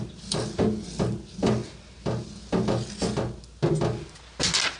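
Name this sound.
knife sharpening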